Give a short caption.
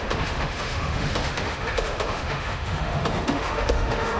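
A Sri Lanka Railways diesel train running past close by: a loud, steady rumble and rattle of wheels on the track.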